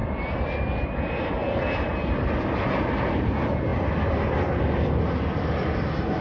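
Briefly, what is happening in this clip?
Cessna Citation Latitude business jet's twin turbofan engines passing overhead on approach with the landing gear down.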